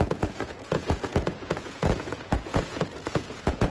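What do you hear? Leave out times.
Aerial fireworks display: a dense, unbroken barrage of bursting shells and crackling sparks.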